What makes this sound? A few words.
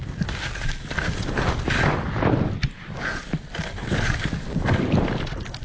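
skis in snow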